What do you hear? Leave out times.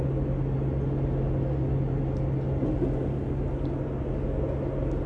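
Class 158 diesel multiple unit under way, heard from inside the passenger saloon: a steady low drone from the underfloor diesel engine over the rumble of the wheels on the track.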